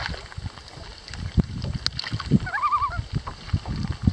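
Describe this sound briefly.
Water lapping and sloshing in repeated low bursts.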